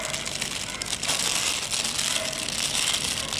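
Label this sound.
plastic bag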